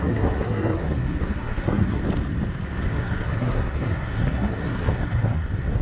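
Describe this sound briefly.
Wind buffeting the microphone on a moving motor scooter, gusting and rushing, with the scooter's small engine running steadily underneath.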